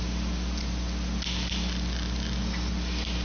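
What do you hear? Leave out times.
Small scissors snipping the lace of a lace-front wig along the hairline.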